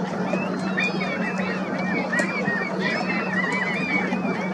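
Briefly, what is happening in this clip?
A large flock of gulls calling, many short overlapping cries over a constant low hum.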